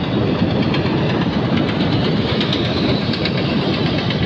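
Steady rush of wind and road noise from a motorcycle riding along a highway at speed, with a brighter hiss and faint rapid ticking in the middle.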